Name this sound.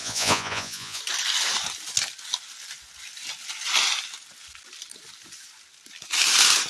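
rustling vegetation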